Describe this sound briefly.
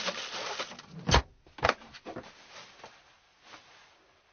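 Handling sounds in a campervan: rustling.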